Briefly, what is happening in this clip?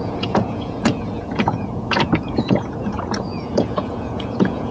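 Small waves lapping against a drifting rowboat's hull.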